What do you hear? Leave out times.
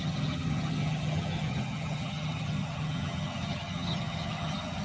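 Sonalika DI-50 RX tractor's diesel engine running steadily under load while it pulls a tillage implement through a muddy field, a low even drone.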